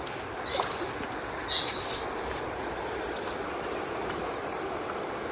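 Steady outdoor background noise with no clear single source, and a couple of faint short high chirps about one and two seconds in.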